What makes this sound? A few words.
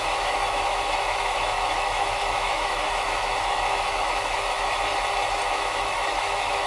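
lathe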